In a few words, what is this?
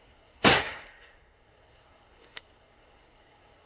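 revolver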